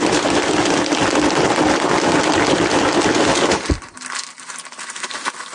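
Paper microwave popcorn bag crinkling and rustling as it is handled and opened: a dense, loud crackle for about four seconds, then softer scattered crinkles.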